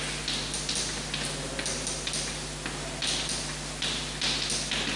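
Chalk on a blackboard as a word is written: faint, irregular clicks of the chalk tip striking the board, with short scratchy strokes between them.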